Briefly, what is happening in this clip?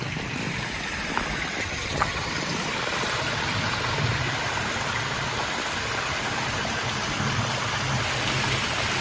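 A shallow mountain stream running over rocks, a steady rushing hiss.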